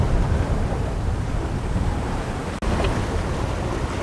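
Steady rush of water streaming past the hull of a Tayana 37 sailboat moving fast under sail, mixed with wind noise. The sound drops out for an instant about three seconds in.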